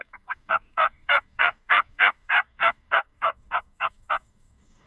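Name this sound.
turkey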